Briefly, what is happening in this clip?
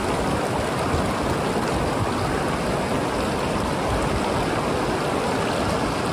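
Fast mountain river rushing over boulders: a steady, even rush of white water.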